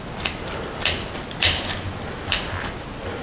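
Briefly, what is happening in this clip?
Kitchen shears snipping around a chicken wing bone to free it from the meat: about six short, sharp clicks at irregular intervals.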